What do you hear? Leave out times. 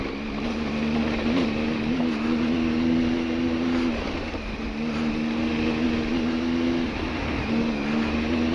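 Motorcycle engine running under way.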